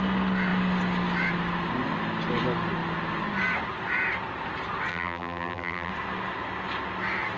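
Birds giving about seven short calls at irregular intervals, over a steady low hum that drops out for a couple of seconds midway.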